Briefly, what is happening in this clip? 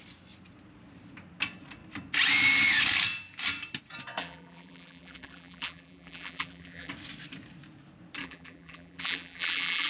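Impact wrench running in short bursts, spinning down the new U-bolt nuts that clamp a Sprinter van's rear leaf-spring pack to the axle, snugging them before final torque.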